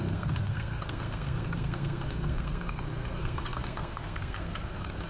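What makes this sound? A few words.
engine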